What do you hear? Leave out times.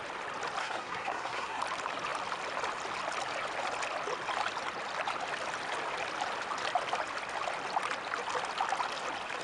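Steady rush of flowing water, from white water pouring and churning over rocks, with many small splashes throughout.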